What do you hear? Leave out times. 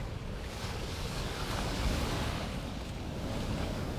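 Ocean surf washing in the shallows.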